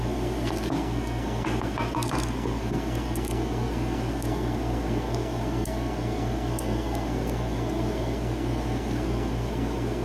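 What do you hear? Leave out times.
Metal tweezers picking small lock pins out of a padlock plug and setting them down in a pin tray: scattered faint metallic clicks and ticks over a steady low hum.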